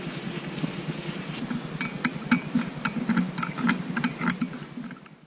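Metal teaspoon stirring coffee in a ceramic cup, clinking against the rim and sides about four times a second for around three seconds, after a low steady hiss. The sound cuts off abruptly near the end.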